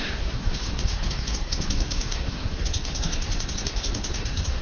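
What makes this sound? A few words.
computer mouse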